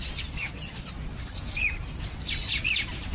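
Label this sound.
birds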